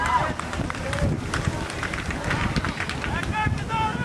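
Young football players calling and shouting to each other on the pitch in several short, high shouts, with low wind rumble on the microphone.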